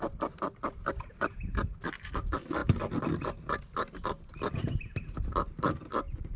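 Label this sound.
fish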